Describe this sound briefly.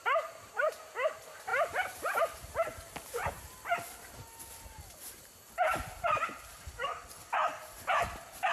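Hunting dogs barking and yelping in quick runs of short calls, each falling in pitch.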